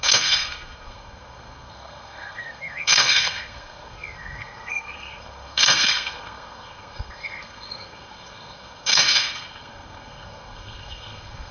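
FAC-power Huntsman air rifle firing four shots of FX Hybrid slugs, about three seconds apart. Each shot is a sharp crack with a short tail.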